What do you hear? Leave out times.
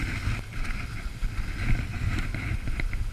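Skis sliding over snow on a descent, a steady rushing noise that swells and fades, with wind rumbling on the microphone.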